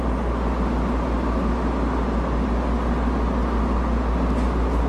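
Steady background hum: a low drone with an even hiss over it, like a fan or air conditioner running in a small room. A couple of faint clicks come near the end.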